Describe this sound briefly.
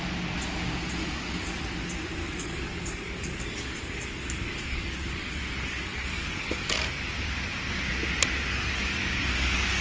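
Steady outdoor wind rumble and handling noise.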